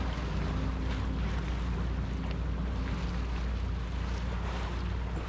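Boat engine running at a steady drone under way, with water rushing and hissing along the hull.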